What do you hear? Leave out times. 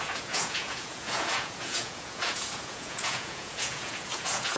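Cats scrabbling and bumping about on a carpeted cat tree and its mesh net: irregular soft knocks and rustles.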